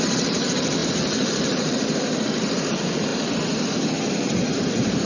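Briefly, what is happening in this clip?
Jet airliner noise on an airport apron.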